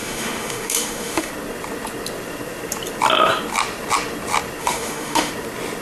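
Short, sharp clicks of computer input, about seven in all: two in the first half and a quicker run of about five in the second half.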